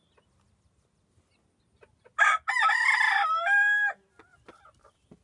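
A rooster crowing once, about two seconds in: a short opening note, then a long call that steps down in pitch and is held before it stops.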